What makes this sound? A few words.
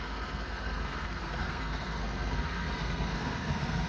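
train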